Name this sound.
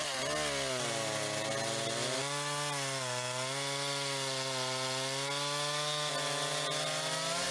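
chainsaw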